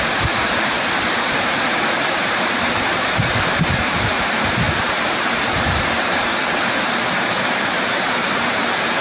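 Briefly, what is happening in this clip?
Small waterfall pouring into a rock plunge pool: a steady, even rush of falling water.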